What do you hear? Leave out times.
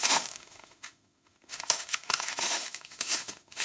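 Cardboard-and-plastic toy packaging being torn open and crinkled by hand, in irregular bursts of ripping and rustling with a few short pauses.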